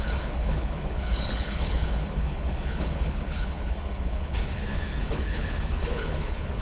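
Freight train passing: steady low rumble of diesel locomotives and rolling cars, with faint thin wheel squeals. About four and a half seconds in, the sound changes to freight cars rolling by.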